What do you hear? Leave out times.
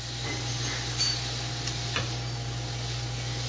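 A steady low hum with a faint higher tone under it, with a few light scrapes and clicks from a knife working along the skin of a whole sockeye salmon on a cutting board.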